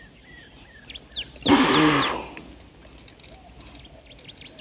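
Small birds chirping faintly, broken about two seconds in by a short, loud burst of noise.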